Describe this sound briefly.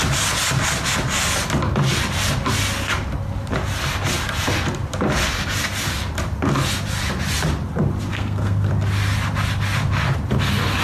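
Sanding block rubbed by hand across a honey oak cabinet door, a light scuff-sanding with the grain to key the finish for paint.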